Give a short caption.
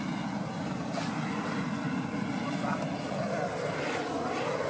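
Propane gas torch burning with a steady, loud rushing noise as its flame singes the bristles off a slaughtered pig's carcass.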